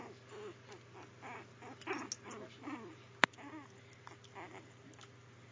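A puppy and its mother dog play-fighting, with a string of short yips and whines. A single sharp click comes about three and a half seconds in.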